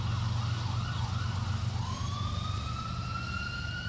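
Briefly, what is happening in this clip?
An emergency vehicle's siren sounding over a steady low rumble. It starts with a quick warble.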